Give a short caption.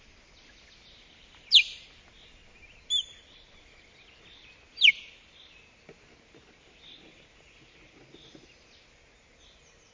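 Osprey alarm calls.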